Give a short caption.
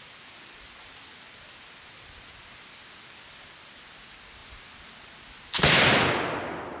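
Pedersoli Charles Moore .45 caliber flintlock dueling pistol firing a single shot.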